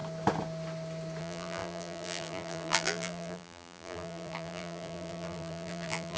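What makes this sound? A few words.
bird feeder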